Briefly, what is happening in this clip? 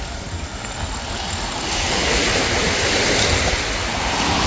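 Small Caribbean waves washing up on a sandy shore.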